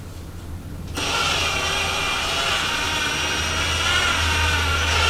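SnapFresh 20V cordless drill driving a 3-inch wood screw into a wooden beam with a Phillips bit. The motor starts about a second in, runs steadily, and gets louder near the end as the screw sinks deeper.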